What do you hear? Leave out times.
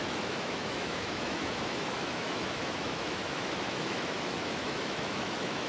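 Waterfall cascading over many tiers of rock, the water rushing steadily and loudly.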